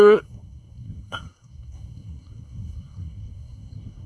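A cow mooing: the tail of one long call, holding a steady pitch, cuts off about half a second in. After it comes only a low background rumble, with a single short click about a second later.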